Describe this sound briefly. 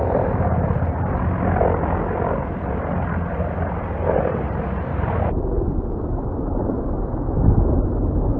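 Wind rumbling on a phone microphone.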